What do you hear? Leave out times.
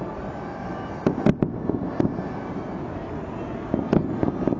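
Fireworks going off.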